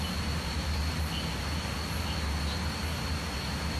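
Steady background noise: a continuous low hum with a thin, steady high-pitched whine over it.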